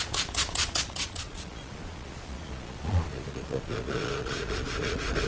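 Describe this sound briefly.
A few knocks as the gear is handled.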